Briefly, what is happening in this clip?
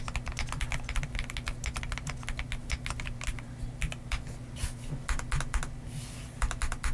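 Typing on a WhiteFox Eclipse mechanical keyboard in its high-profile CNC case, with Gateron Milky Yellow linear switches and Cherry-profile dye-sub PBT keycaps.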